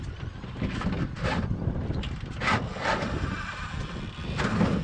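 Wind buffeting the microphone on an open boat: a steady rumble with several short hisses as gusts hit.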